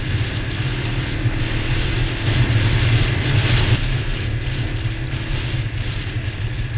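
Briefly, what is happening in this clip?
Dual-sport motorcycle running at speed on a gravel road: steady engine and rattling road noise from the rider's own bike.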